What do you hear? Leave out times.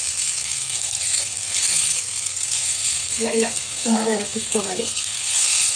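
Masala-coated fish pieces shallow-frying in hot oil on a flat iron tawa.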